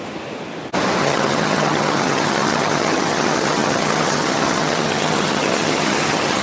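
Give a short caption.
White water of a rocky mountain stream cascading over boulders.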